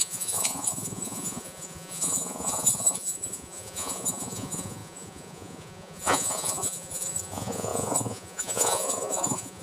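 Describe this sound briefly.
A Boston terrier and a French bulldog growling in play while tugging a toy between them.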